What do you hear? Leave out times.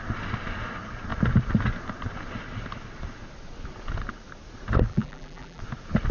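Mountain bike descending a rough dirt trail.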